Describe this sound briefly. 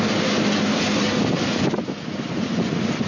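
TasRail diesel locomotives working up a grade as they pass close by, their engines loud and steady.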